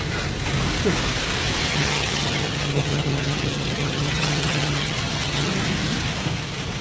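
Storm wind driving sand against the car's body and windscreen, heard from inside the cabin: a dense, steady hiss over a low rumble.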